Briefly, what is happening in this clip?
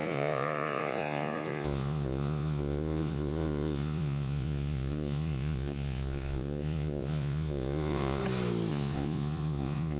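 Loud Hero Honda motorcycle single-cylinder engine with an M4 exhaust and no dB killer, revving as it is ridden, its pitch climbing and dropping several times as the throttle is opened and closed.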